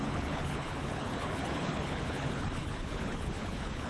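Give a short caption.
Steady rush of breaking waves in the inlet, with wind buffeting the microphone.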